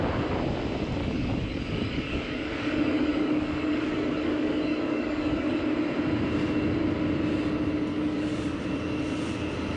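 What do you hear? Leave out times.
Multirotor drone's motors and propellers humming steadily, a whine with several pitches stacked on one another.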